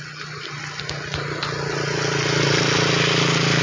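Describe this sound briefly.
A motor vehicle passing by.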